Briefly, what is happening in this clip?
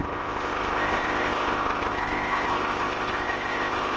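A miniature model tractor's motor runs steadily with a high whine as the tractor drives over sand.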